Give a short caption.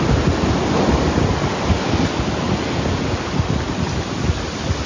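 Sea surge: waves breaking and seawater rushing in a steady, loud wash across flooded sand and around huts, with wind gusting on the microphone.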